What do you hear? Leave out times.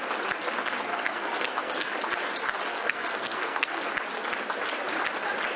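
Audience applauding steadily, a dense even clapping that holds at the same level throughout.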